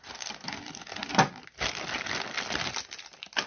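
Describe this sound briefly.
Thin clear plastic toy bag crinkling and rustling as hands squeeze it and work a toy out of it.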